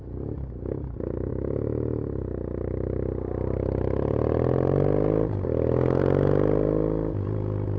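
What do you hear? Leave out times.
2013 Triumph Thruxton 900 EFI air-cooled parallel twin running through a TEC aftermarket exhaust while ridden on the road. It revs up through the gears and eases off several times.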